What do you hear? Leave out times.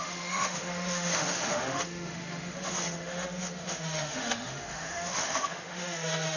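Electric juicer's motor running while beetroot chunks are pushed down its feed chute. The hum sags in pitch each time a chunk meets the cutter and climbs back, with grinding crackles.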